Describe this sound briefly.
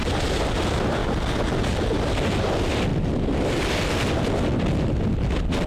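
Freefall airflow blasting across the microphone of a camera worn by a skydiver: a loud, steady rush of wind noise, near clipping, with no breaks.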